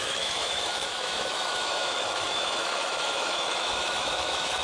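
Electric hand mixer running, its twin beaters whirring through a yellow egg batter with a steady motor whine that climbs slightly in pitch in the first second.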